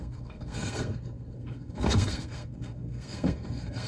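A printed paper sheet being handled and shifted: quiet rustling, with one short louder rustle about two seconds in.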